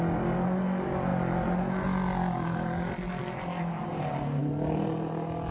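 Racing superbike engine running loud at a steady, nearly constant pitch that wavers slightly.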